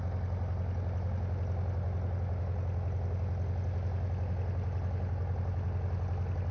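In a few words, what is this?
track loader engine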